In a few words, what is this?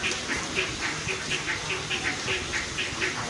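animal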